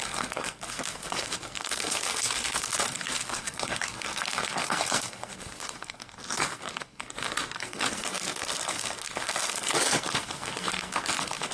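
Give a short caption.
Plastic parcel packaging and bubble wrap crinkling and rustling as it is pulled open by hand, with sharp crackles and occasional tearing.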